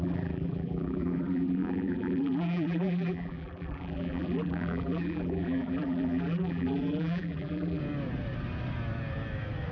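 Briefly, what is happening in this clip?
Two-stroke motocross bike engine revving up and down under the rider's throttle, its pitch rising and falling again and again.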